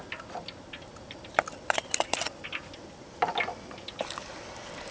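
Wooden ladle stirring sugar water in a metal wok, knocking and scraping against the pan in scattered clicks, with a quick cluster of louder knocks about two seconds in.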